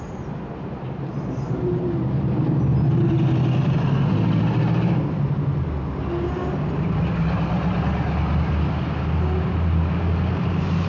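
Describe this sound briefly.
A bus engine running close by.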